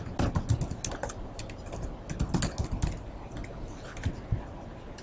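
Typing on a computer keyboard: a quick, irregular run of key clicks that thins out to a few scattered clicks after about three seconds.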